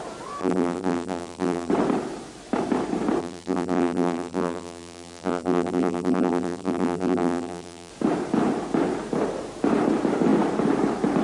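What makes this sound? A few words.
fireworks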